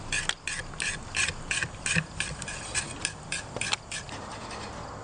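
Kitchen knife making quick, regular rasping strokes, about three a second, as it works on beef tripe; the strokes stop about four seconds in.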